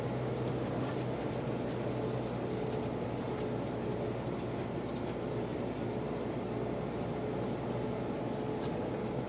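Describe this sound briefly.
Cab interior of a Volvo FH16 660 truck cruising steadily: its 16-litre six-cylinder diesel and road noise make a constant hum.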